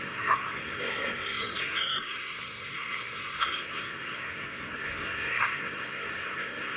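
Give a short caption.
Many small birds chirping and trilling busily, with short repeated whistled notes, over a steady hiss.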